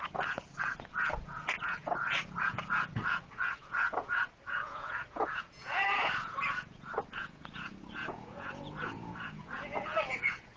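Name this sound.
duckling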